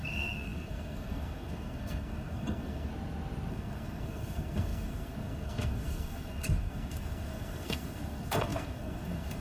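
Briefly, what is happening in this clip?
Inside a JR Shikoku 8000 series limited express train: a steady low rumble with scattered clicks and knocks.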